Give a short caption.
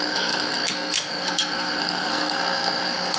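Steady electric hum of a small draught fan sitting on the chimney of a coal-fired gauge 1 live-steam locomotive, drawing the fire while it is being lit. Over it come sharp clicks and a few short rattles as small lumps of coal are handled and put into the firebox.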